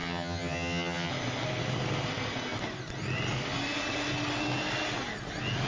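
Electric hand mixer running, its twin beaters creaming butter and powdered sugar in a glass bowl. The motor's steady whine sags and picks up again about three times.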